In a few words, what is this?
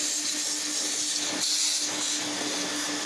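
vacuum cleaner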